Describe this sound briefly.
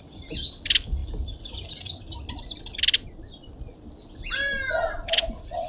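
Garden birds calling, with many short, high chirps and whistles scattered throughout.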